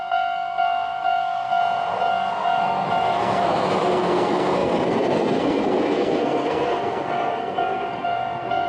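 Japanese level-crossing alarm ringing its old-type standard tone, a pitched clang repeated about twice a second. A Chichibu Railway 7800 series train passes through the crossing over it, its rushing wheel-and-rail noise swelling to a peak mid-way and then fading.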